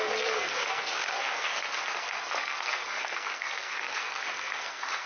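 Audience applauding, with a voice calling out over it at the very start; the clapping is loudest at first and slowly dies down.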